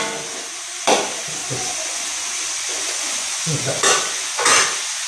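Food sizzling in a wok with a steady hiss while a metal spatula stirs and scrapes it, with four sharp metal clinks, the loudest near the end.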